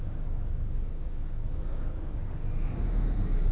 knaphoscheid, church, bells
At the Saint-Michel church in Knaphoscheid. The ambience of the small town followed by the one o clock bells and a car passing by.
Knaphoscheid, Kirche, Glocken
Bei der St. Michel-Kirche in Knaphoscheid. Die Umgebung der kleinen Stadt gefolgt von der 1-Uhr-Glocke und einem vorbeifahrenden Auto.
Knaphoscheid, église, cloches
À l’église Saint-Michel de Knaphoscheid. L’atmosphère de la petite ville suivie du carillon de 13h00 et d’une voiture qui passe.
Project - Klangraum Our - topographic field recordings, sound objects and social ambiences
Eschweiler, Luxembourg